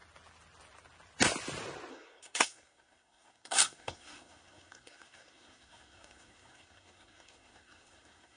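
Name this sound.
rifle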